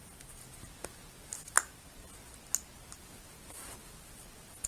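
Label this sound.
phone case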